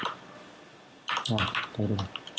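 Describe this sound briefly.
Typing on a computer keyboard: runs of quick keystrokes with short pauses between them.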